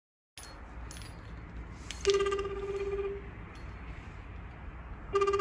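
Smartphone on speakerphone playing the ringback tone of an outgoing call. A low tone sounds for about a second, stops for about two seconds, then rings again near the end.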